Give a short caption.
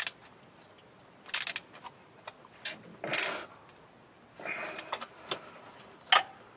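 Hand ratchet wrench being worked on a fastener.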